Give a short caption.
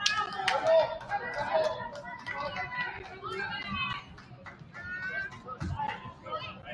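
Basketball bouncing on a hardwood gym floor amid players and spectators shouting and calling out.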